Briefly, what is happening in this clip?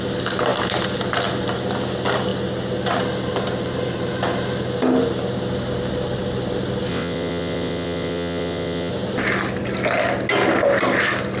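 Tapioca chips deep-frying in hot oil: a steady sizzle.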